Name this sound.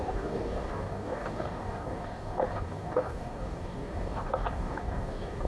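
outdoor ambience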